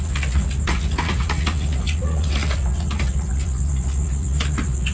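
Light clicks and scrapes of spoons and fingers on plastic plates and bowls as several people eat, over a steady low hum and a constant thin high-pitched tone.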